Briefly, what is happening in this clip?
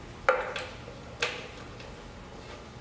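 A few sharp metallic clicks and knocks of a tool on an old bolt.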